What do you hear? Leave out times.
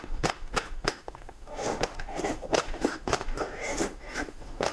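Close-miked chewing of passionfruit seeds.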